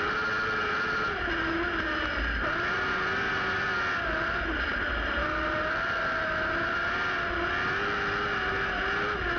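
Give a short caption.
Compact speedcar engine heard from onboard while racing flat out, its pitch rising and falling over and over as the driver comes on and off the throttle.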